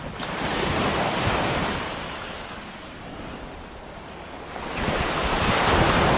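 Sea surf breaking and washing up the beach in two swells, the first about half a second in and a louder one about four and a half seconds in, with wind rumbling on the microphone.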